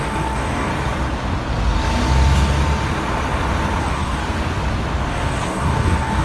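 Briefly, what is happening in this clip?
Fire engine's diesel running as it rolls out of the station bay, mixed with the rumble of traffic passing close by.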